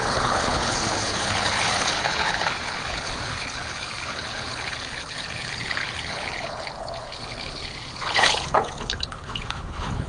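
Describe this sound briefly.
Old fuel trickling out of a truck's fuel-tank drain into a container.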